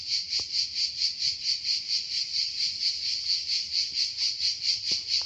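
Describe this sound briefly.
A loud, high-pitched chorus of insects chirring without a break.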